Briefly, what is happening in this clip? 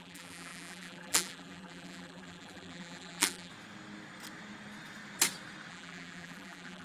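Kinner B5 radial engine being pulled through by hand on its wooden propeller before a cold start, not firing.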